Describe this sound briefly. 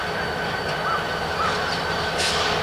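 EMD GP30 diesel-electric locomotive rolling slowly past.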